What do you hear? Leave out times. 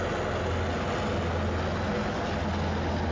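Norfolk Southern freight train passing close by.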